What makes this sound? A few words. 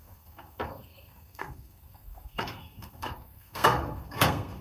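sheet metal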